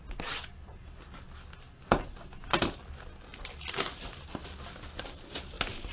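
Bowman Chrome football card packs being torn open and their wrappers crinkled: a string of short ripping and rustling sounds with a few sharp clicks.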